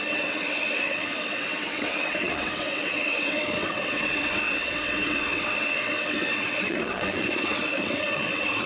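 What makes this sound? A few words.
hand mixer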